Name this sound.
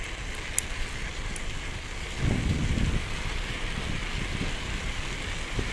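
wind noise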